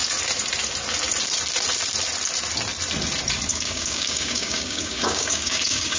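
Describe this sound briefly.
Fish pieces frying in hot oil in a wok, a steady sizzle and crackle, with a few sharp clicks here and there.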